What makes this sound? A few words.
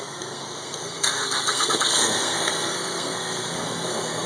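car engine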